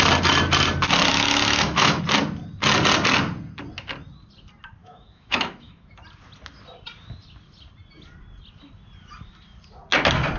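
Cordless drill driving screws into a steel gate latch on a wooden post, running in short bursts for about three and a half seconds, with one sharp knock about five and a half seconds in. Near the end a metal tube gate swings into the latch with a loud clank and rattle.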